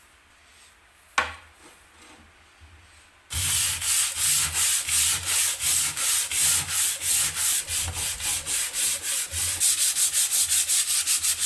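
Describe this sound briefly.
Old wooden suitcase boards being hand-sanded with sandpaper: quick, even back-and-forth rubbing strokes.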